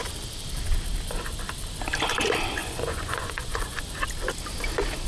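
Water sloshing and dripping in a Frabill bait bucket as hands dip in to catch a goldfish, with scattered clicks and knocks from the bucket's plastic insert.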